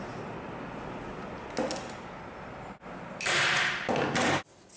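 Handling noise as linen is worked over the corner of a wooden canvas stretcher frame and a metal staple gun is picked up off the wooden table. There is a small click a little under two seconds in. About three and a half seconds in come two loud scraping bursts. A steady background rush runs under it all and cuts off suddenly near the end.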